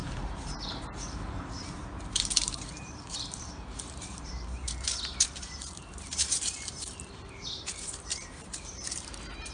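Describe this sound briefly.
Small birds chirping over and over, high and short, over a steady low rumble.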